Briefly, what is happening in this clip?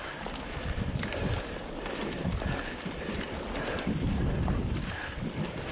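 2016 Giant Trance 2 full-suspension mountain bike riding fast down dry dirt singletrack: tyres rumbling over the dirt, with scattered sharp clicks and rattles from the bike, and wind buffeting the microphone.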